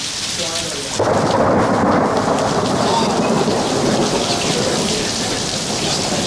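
Heavy rain falling steadily. About a second in, a sudden loud thunderclap breaks in and rolls on, slowly fading.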